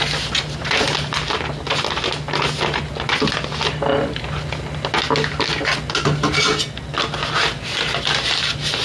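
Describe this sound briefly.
Thin fluted metal baking molds clinking and scraping against each other as they are handled, with brown kraft paper rustling as greased squares are pressed into them.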